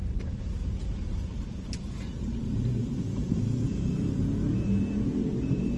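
Steady low rumble of a car's engine and road noise heard inside the cabin while driving. From about three and a half seconds in, a faint high beep repeats a little faster than once a second.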